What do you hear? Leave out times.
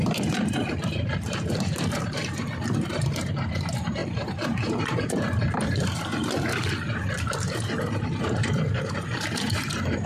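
Steady wind and water noise aboard a small fishing boat, swelling irregularly, with scattered light clicks from hands working fishing line and hooks.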